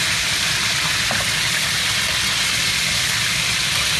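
Flour-coated lobster pieces deep-frying in oil in a stainless steel wok: a steady sizzle, with a single light click about two seconds in.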